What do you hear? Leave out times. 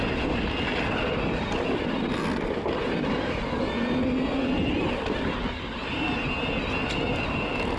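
Electric mountain bike ridden along a dirt trail: wind buffeting the microphone and the bike rattling over the ground, with a thin motor whine that drifts up and down in pitch. A couple of sharp knocks come from bumps in the track.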